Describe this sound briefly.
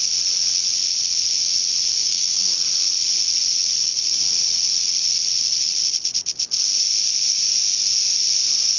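Western rattlesnake rattling its tail.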